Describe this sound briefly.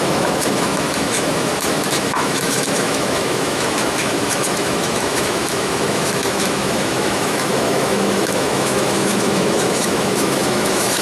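Copper tissue foil being folded and pinched into shape by hand: faint rustling.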